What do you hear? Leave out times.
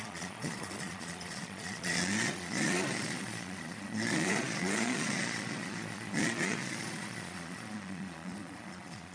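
An older Ford car engine idling steadily, blipped in short revs that rise and fall back.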